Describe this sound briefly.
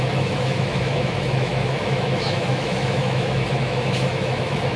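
Steady low mechanical hum with a few faint light clicks.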